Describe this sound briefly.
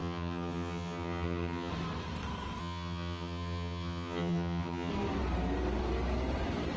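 Cat MH3022 wheeled material handler running, engine humming with hydraulic whine as the boom and grab move.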